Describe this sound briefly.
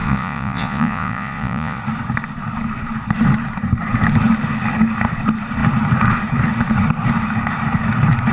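Dog sled gliding over a snow trail: a steady, rumbling scrape of the runners on snow, with small rattles and knocks from the sled.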